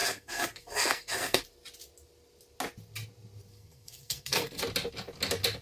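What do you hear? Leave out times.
Wide bench chisel paring quartersawn beech by hand: a series of short scraping strokes, often two or three in quick succession, each lifting a curled shaving.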